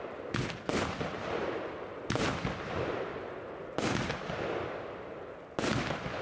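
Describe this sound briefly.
Weco 'Pretty Heaven' 13-shot gold-effect fireworks battery firing.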